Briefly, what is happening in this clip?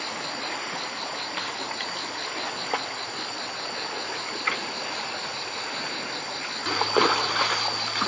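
Water splashing and trickling.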